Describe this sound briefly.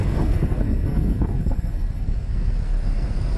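Alfa Romeo Spider driving down a mountain pass.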